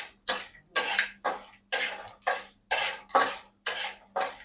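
Metal spatula scraping and stirring around an aluminium kadhai in steady strokes, about two a second, as asafoetida pieces fry in a little oil.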